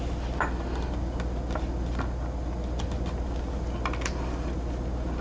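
A few faint, short clicks and taps from hands handling a coax cable and a razor blade on a wooden cutting board, one louder click under a second in, over a low steady hum.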